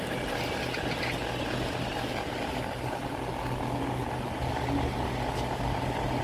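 A steady low mechanical hum with a constant low drone and no change in level.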